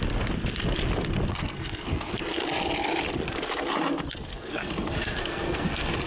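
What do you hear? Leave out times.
Mountain bike riding fast down a gravel trail: wind buffeting the handlebar camera's microphone over the tyres crunching on loose gravel, with frequent rattles and clicks from the bike over bumps.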